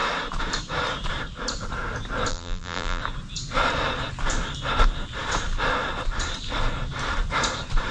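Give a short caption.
A runner's heavy, rhythmic panting under hard exertion, breath after breath in a steady train.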